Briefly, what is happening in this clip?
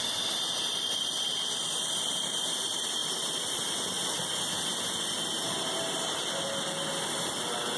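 Class 60 diesel locomotive running as it approaches and passes at low speed.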